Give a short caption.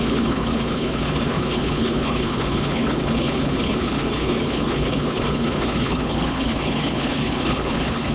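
Woodland Mills HM122 bandsaw sawmill running steadily under load, its engine holding an even pitch as the band blade saws through a pecan cant.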